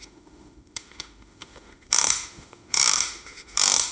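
Ratchet wrench clicking as it tightens the screw of a band-type piston ring compressor clamped around a piston, squeezing the new piston rings into their grooves. It comes in three short runs of clicks about a second apart in the second half, after a couple of nearly quiet seconds with a few faint handling clicks.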